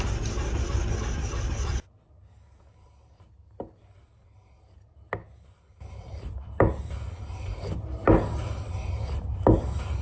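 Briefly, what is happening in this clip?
Plane iron scraped back and forth on abrasive paper over a flat plate.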